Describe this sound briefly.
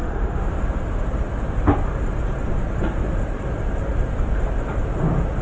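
Beko front-loading washing machine with its drum at rest between stages.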